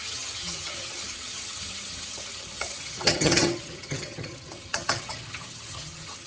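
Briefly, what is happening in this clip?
Chopped garlic sizzling in melted butter and oil in a hot wok, stirred with a wooden spoon that scrapes and knocks against the pan.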